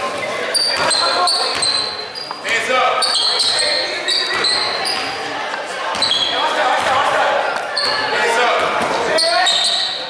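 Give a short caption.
Basketball being dribbled and sneakers squeaking on a hardwood gym floor, with shouting voices echoing in a large gym.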